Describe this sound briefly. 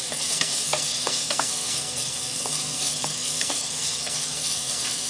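Chopped onions sautéing in a nonstick kadai: a steady sizzle with the scrape and tap of a spatula stirring them.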